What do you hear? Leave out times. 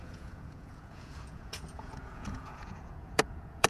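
Sharp metal clicks and clinks as locking pliers are unclamped and lifted off the CV axle's inner joint on a Toyota Sienna.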